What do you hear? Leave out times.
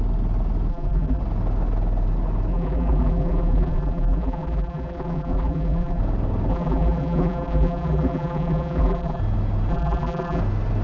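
Helicopter rotor and engine heard from inside the cabin as it comes in to land.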